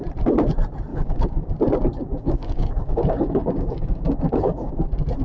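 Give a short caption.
JR West 521 series electric train running along the line: a steady low rumble with many short knocks.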